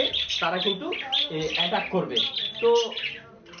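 Pet parrots squawking, a rapid series of short, high-pitched calls, with a brief lull near the end.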